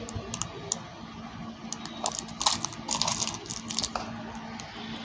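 Small metal jewellery charms in thin plastic packets being handled: a run of light clicks and crinkles, busiest from about two to four seconds in.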